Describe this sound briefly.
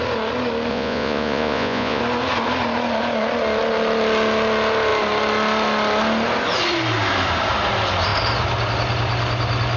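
Turbocharged diesel pickup engine under full throttle pulling a weight-transfer sled.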